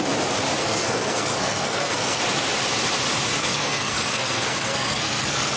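Loud, steady rushing of water from a fire department tower ladder's master stream, its spray drifting across the microphone.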